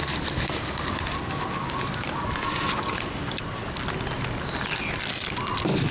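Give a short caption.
Kitchen handling noise while a bowl of ramen is assembled: a steady hiss dotted with many small clicks of utensils and containers.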